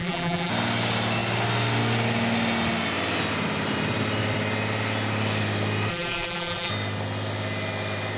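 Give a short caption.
Ford pickup truck's engine running, a steady low hum that fades as the truck moves away down the driveway.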